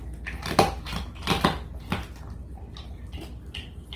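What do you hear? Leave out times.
A German shepherd chewing a dried kangaroo bone: irregular crunches and cracks as the bone breaks between its back teeth.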